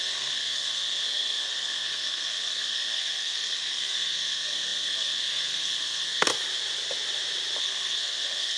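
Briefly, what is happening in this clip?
Steady, high-pitched drone of an insect chorus.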